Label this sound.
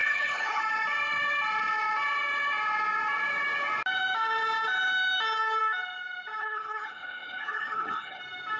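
siren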